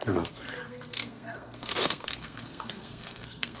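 Crinkling and rustling of packaging being handled, with a few short crackles about one and two seconds in.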